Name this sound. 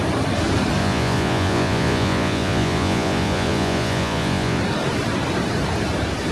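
waterfall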